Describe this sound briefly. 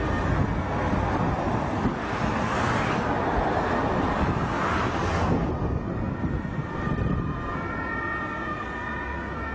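Motorway traffic noise.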